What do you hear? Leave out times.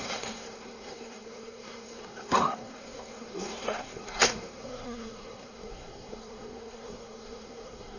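Honeybees buzzing around an opened hive in a steady hum. Several sharp knocks and clicks from hive parts being handled cut through it.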